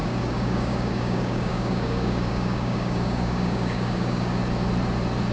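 Steady electrical hum of running aquarium equipment, a low mains drone with a soft hiss over it, unchanging throughout.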